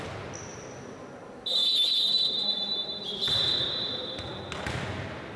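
A referee's whistle blown in one long, steady high blast starting about one and a half seconds in and lasting about three seconds, with a slight step down in pitch about halfway. A ball thuds a few times around it.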